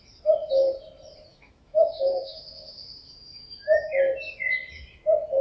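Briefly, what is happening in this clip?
Male common cuckoo calling its two-note "cu-ckoo".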